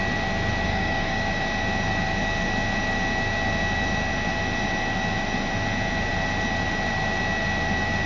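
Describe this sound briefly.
Airbus H145 twin-turboshaft helicopter heard from inside the cockpit during takeoff and climb-out: a steady high whine from the turbines and gearbox over a low, pulsing rotor rumble.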